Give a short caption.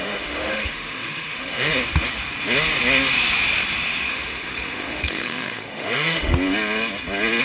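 Motocross dirt bike engine revving hard, its pitch climbing again and again through the gears, over steady wind rush on a helmet-mounted camera, with a few sharp knocks.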